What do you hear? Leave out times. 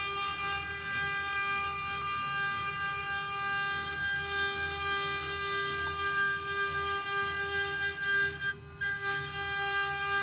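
Stone CNC router spindle running at high speed with a steady high-pitched whine while its engraving bit cuts into a stone workpiece under a coolant stream, with a low rumble beneath.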